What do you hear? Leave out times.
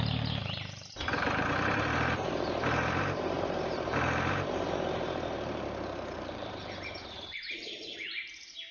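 A tractor engine running, with birds chirping throughout.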